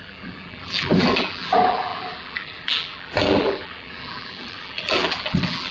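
Knocks, clicks and light scrapes of drawing instruments handled on paper over a desk, as a plastic ruler is set down and a compass is picked up and worked. The loudest knock comes about three and a half seconds in.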